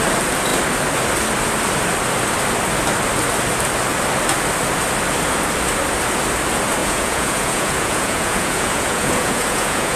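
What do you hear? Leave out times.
Steady hiss of background noise with no distinct event in it, only a few faint small ticks.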